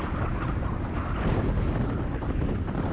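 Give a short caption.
Wind buffeting the microphone of a bicycle riding at speed: a steady, loud rush with low rumble.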